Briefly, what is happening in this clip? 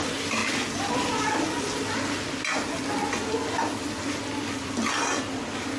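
A spatula stirs kidney beans and masala sizzling in oil in a metal kadhai, frying them together.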